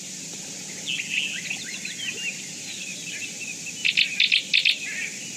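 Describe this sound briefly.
Several wild birds calling in an early-morning chorus. Many short chirps run throughout.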